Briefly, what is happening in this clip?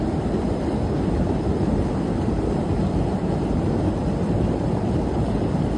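Steady rushing of fast-flowing stream water.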